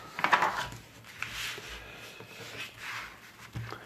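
Pages of a paper model-kit instruction booklet being turned and smoothed flat by hand: crinkling paper rustles, loudest about half a second in, with a few softer rubs after.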